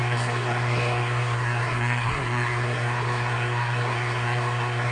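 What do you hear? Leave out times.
Chicken wrapped in pandan leaves frying in oil in a covered pan: a steady sizzle, over a steady low hum.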